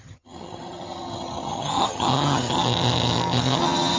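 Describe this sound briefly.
Gasoline chainsaw cutting through branches.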